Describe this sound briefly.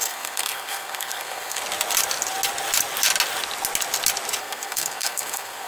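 Plastic bezel of a CyberPower FANGBOOK III HX6-146 laptop screen being pried off by hand, its snap-in clips releasing in a string of sharp clicks.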